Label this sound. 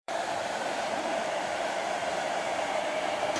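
hair dryer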